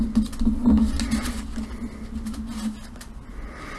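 Sheet of printer paper rustling and creasing as a paper airplane's tail fin is folded up and pressed flat by hand, with a few soft scratchy clicks, the loudest about a second in. A faint low hum lies underneath and fades out before the end.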